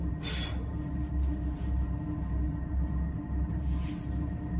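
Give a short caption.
Diesel space heater running at its lowest setting, a steady low rumble and hum.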